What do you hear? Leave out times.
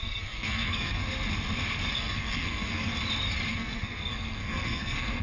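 Wind buffeting the microphone over small waves washing against jetty rocks.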